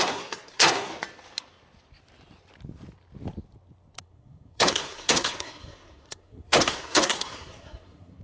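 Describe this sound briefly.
Semi-automatic rifle fire from an AR-15-style rifle (Bravo Company RECCE).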